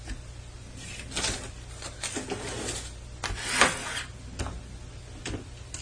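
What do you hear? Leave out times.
Plastic clicking and rattling from the crank knob and lift mechanism of a Pororo toy forklift turned by hand, coming in irregular clusters of clicks and short scrapes.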